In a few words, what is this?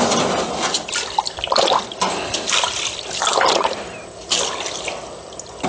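ultrasonic cleaner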